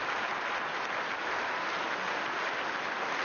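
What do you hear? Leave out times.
A large theatre audience applauding, dense clapping that holds at a steady level throughout.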